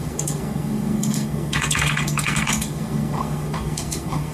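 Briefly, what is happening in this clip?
Computer keyboard and mouse clicking.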